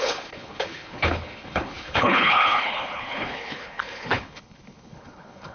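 A few sharp knocks, then a longer scraping rustle and a final thump. After the thump there is quiet room tone.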